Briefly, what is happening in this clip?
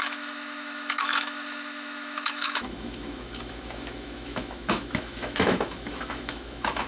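Screws being fitted with a screwdriver into the metal shield over a TV's main board.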